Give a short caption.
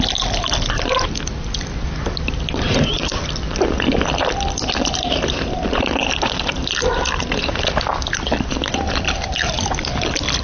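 Close-miked eating sounds of jajangmyeon (black bean sauce noodles): irregular wet, sticky clicks and smacks of chewing, along with wooden fork and spoon working through the saucy noodles.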